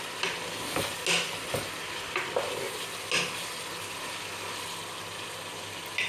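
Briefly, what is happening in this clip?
Julienned carrots and ground meat frying with a steady soft sizzle in a pot, while a wooden spatula stirs and knocks against the pot.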